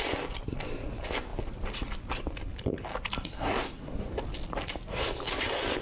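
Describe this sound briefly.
Close-miked eating of black pepper pasta noodles: slurping the noodles in and chewing them, in a continuous run of short mouth noises.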